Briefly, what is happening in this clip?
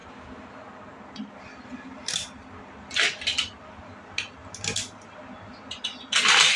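Small plastic building-block pieces being handled.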